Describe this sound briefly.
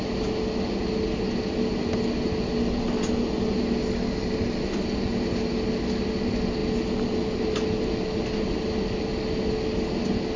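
Airbus A320neo taxiing, heard inside the passenger cabin: a steady hum of the jet engines at low taxi power with a few steady tones, and an occasional faint tick.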